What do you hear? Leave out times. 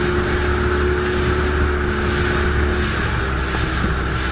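Motorboat engine running steadily under a continuous rush of wind and water.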